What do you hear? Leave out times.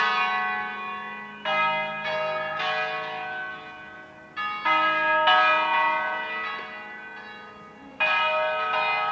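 Church tower bells ringing: several bells of different pitch struck one after another at uneven intervals, often two or three close together, each stroke ringing on and fading.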